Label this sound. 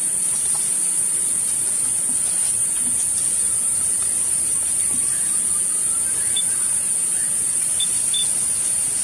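insects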